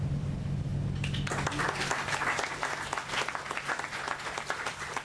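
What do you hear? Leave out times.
A low steady hum.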